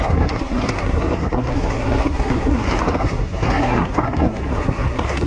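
Wind buffeting the camera microphone as a mountain bike rides fast down a dirt forest trail, with the tyres rumbling over the ground and the bike rattling and clicking over roots and bumps.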